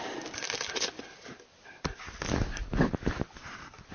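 Rustling and handling noises inside a car cabin, then a few dull thumps from about one and a half to three seconds in.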